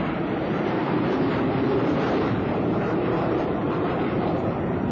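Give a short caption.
Loud, steady jet noise from Boeing F/A-18 Hornets flying overhead, the twin turbofan engines at display power.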